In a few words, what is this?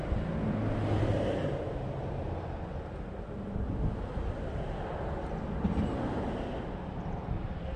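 traffic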